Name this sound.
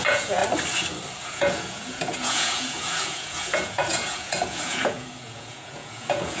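frying food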